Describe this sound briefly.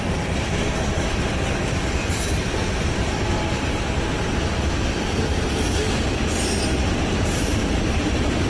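Freight train cars, mostly covered hoppers, rolling past at speed. The steel wheels on the rail make a steady, loud rumble, broken several times by short, high wheel squeals.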